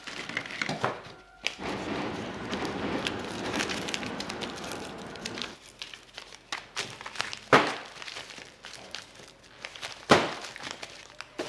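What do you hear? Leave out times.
Irregular sharp knocks and cracks with crinkling, as of hard things being handled, broken and wrapped by hand.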